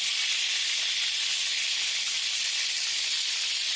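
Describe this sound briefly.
Slit whole brinjals frying in hot oil in an iron kadai.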